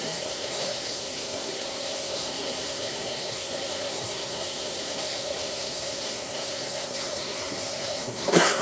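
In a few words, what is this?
dental suction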